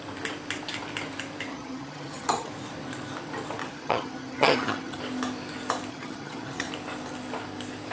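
Metal spoon stirring thick batter in a bowl, clinking and scraping against the bowl in a run of irregular clicks, with one louder clink about halfway through. A faint steady hum runs underneath.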